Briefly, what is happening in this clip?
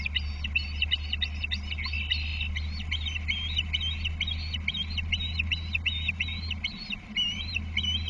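Ospreys calling.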